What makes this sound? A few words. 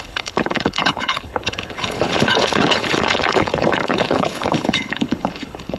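pry bar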